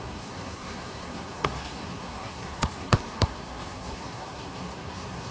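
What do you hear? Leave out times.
Hands handling stiff raw denim jeans and their leather back patch: a steady rustling hiss.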